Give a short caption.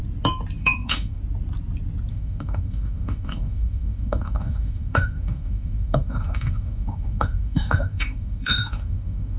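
Chewing of soft kiwi fruit: many small wet mouth clicks and smacks at an uneven pace. A few louder, briefly ringing clinks of a metal spoon against the glass bowl.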